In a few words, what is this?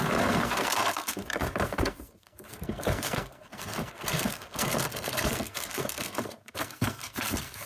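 packaging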